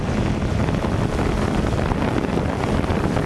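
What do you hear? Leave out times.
Quadcopter's motors and propellers running loudly and steadily in flight, with wind rushing over the onboard microphone.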